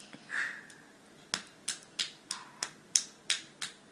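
A child's hands making a quick run of about nine sharp snaps, roughly three a second, starting about one and a half seconds in.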